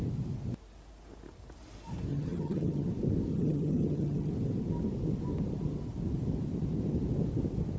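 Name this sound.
hound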